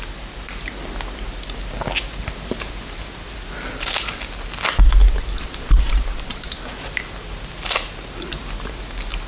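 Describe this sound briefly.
Close-miked biting and crunching chews of a wafer ice-cream cone filled with chocolate ice cream, with crackles and clicks of the wafer breaking. A few low thumps stand out.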